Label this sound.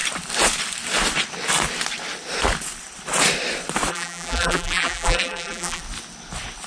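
footsteps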